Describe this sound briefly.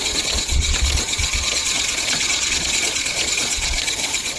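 Spinning reel cranked steadily during a spinner retrieve: a faint, even mechanical whir.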